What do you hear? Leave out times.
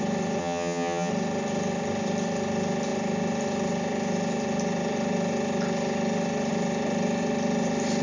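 Hydraulic pump of an ELE International ADR Touch concrete compression testing machine running steadily as it loads a 15 cm concrete cube gradually, not by impact, its hum growing slowly louder as the load builds.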